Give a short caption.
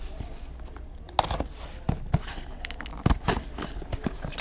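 A cardboard postal box being handled and opened on a workbench: irregular scrapes, taps and knocks as it is turned over and worked at by hand.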